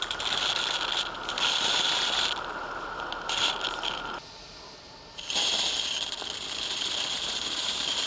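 Roundhouse Katie live-steam garden-railway locomotive running through snow: steam hiss with mechanical rattling. It breaks off for about a second near the middle, then resumes.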